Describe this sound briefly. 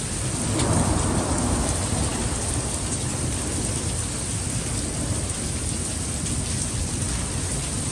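Steady heavy rain hissing down in a winter thunderstorm.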